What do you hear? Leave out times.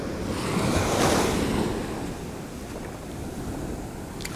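Ocean surf washing on the beach.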